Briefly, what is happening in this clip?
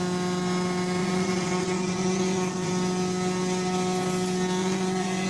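1974 Wayne wood chipper running steadily.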